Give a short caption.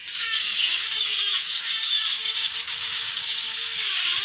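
Dremel rotary tool running at high speed with a thin bit grinding into fossil shell rock: a high whine whose pitch wavers and sags again and again as the bit bites, cutting out briefly several times.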